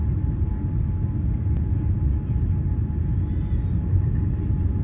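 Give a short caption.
Steady cabin noise inside a Boeing 787 Dreamliner on its landing approach: a low, even rumble of engines and airflow with a faint steady tone above it.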